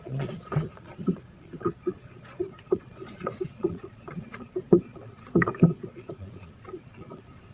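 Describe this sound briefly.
River water lapping and slapping against the hull of a moored wooden boat: irregular small knocks and clicks, a few of them louder.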